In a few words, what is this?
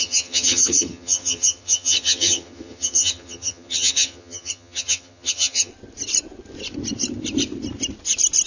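myna chick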